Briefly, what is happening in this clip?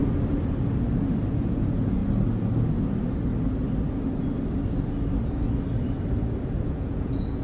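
Outdoor city ambience.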